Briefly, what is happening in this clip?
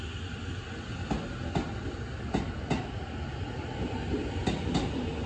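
Sotetsu 10000 series electric train pulling out past the platform. Its Mitsubishi IGBT VVVF inverter whines as it gathers speed.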